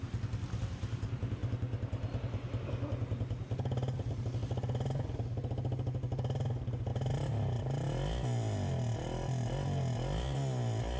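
Suzuki Raider 150 Fi single-cylinder four-stroke engine running through a stock Raider 150 carb muffler on a new elbow. It idles with an even, fast pulse, settles a little higher from about three and a half seconds in, then is blipped in a quick series of revs over the last four seconds.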